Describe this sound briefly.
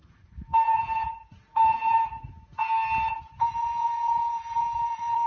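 Siemens MXL-V voice-evacuation fire alarm speakers sounding the temporal-three evacuation tone.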